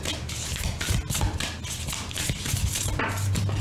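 Hand-shuffling of a Sacred Destiny Oracle card deck: a continuous run of quick card flicks and slaps, several a second.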